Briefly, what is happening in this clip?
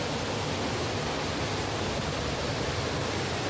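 Waterfall rushing steadily: an even, unbroken noise of falling water that does not change.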